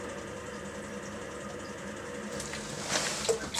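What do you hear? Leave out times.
Potter's wheel running with a steady hum while water-lubricated hands pull up the walls of a clay pot.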